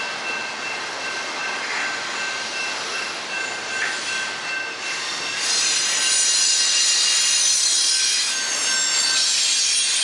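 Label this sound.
freight train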